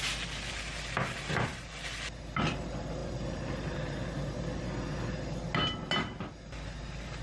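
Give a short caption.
Frying pan and metal utensils knocking and clinking several times over a gas stove.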